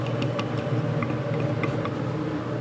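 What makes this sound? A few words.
plastic wrap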